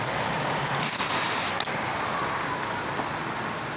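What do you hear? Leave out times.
Bicycle riding over pavement: steady road and wind rumble, with patches of fast, fine high ticking from the rear freewheel while coasting.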